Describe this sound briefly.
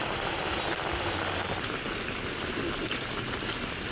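Chickens simmering in sauce in a wok over a wood fire: a steady bubbling, spitting hiss.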